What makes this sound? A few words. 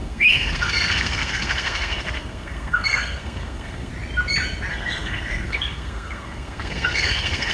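birds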